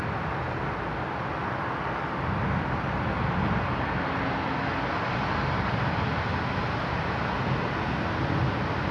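Thunderstorm ambience: a steady wash of storm noise with low rumbles swelling about two and a half seconds in and again near the end, like distant thunder rolling.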